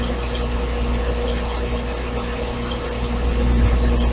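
Room tone: a steady low electrical hum and hiss, with faint short high blips every second or so.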